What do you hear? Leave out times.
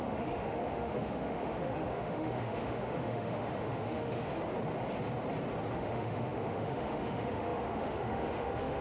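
On-board running noise of a Kobe Electric Railway Arima Line electric train climbing a steep mountain grade: traction motors working under load and wheels running on the rails, a steady, loud, even noise.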